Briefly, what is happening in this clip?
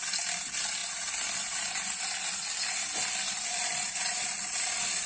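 Manual chain hoist being worked by hand: a fast, steady clicking of the ratchet pawl and the rattle of chain running through the block as it lifts a boat hull.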